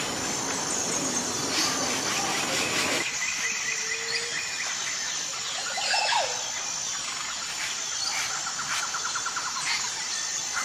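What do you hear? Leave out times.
Several birds calling, with short whistled notes and a couple of rapid trills, over a steady high insect buzz.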